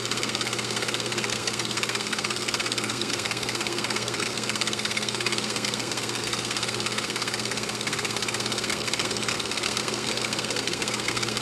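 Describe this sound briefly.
Film projector running: a steady motor hum with a fast, even clatter from the film mechanism, unchanging throughout.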